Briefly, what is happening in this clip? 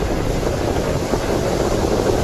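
Steady running noise of a road vehicle in motion, heard from inside: engine and tyres on a wet road.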